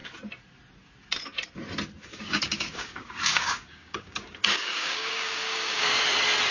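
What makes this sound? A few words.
jigsaw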